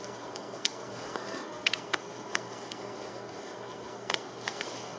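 A few faint, short clicks and scratches from a Ragdoll kitten's claws catching on a fabric cat bed as it climbs, over a steady low room hum.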